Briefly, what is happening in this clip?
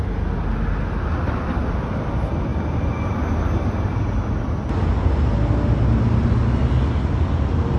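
City street traffic noise.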